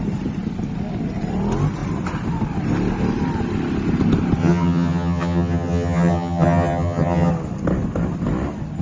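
Trials motorcycle engine running at low revs as the bike picks its way through the section, with a series of short throttle blips, the pitch rising and falling quickly, loudest about five and a half to seven and a half seconds in.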